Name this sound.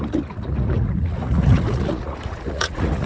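water lapping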